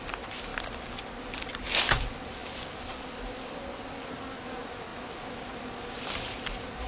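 Flies buzzing steadily around meat, with a couple of brief rustling sounds about one and a half seconds in and again later.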